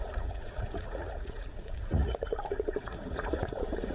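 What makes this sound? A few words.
water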